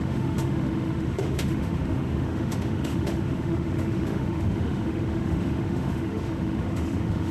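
Cabin noise inside a Boeing 787 Dreamliner taxiing: a steady low rumble and engine hum, with a few light clicks and rattles from the cabin.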